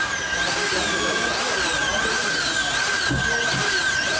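Hand-held electric drill spinning a metal cup attachment against the valve seats of an Isuzu 4BD1 diesel cylinder head. It gives a steady high whine with a wavering squeal on top as the tool is pressed into the seats.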